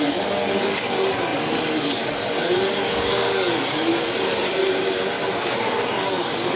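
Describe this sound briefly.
Stick vacuum running steadily over a shag rug during a pre-vacuum.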